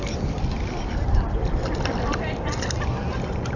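Spinning reel being cranked to bring in a small hooked bass, with a few light clicks, under a steady low wind rumble on the microphone.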